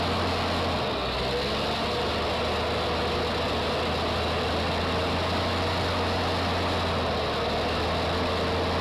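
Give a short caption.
Heavy truck's diesel engine running hard and steady, very loud, as its rear dual wheels spin in deep mud: the truck is bogged down without traction.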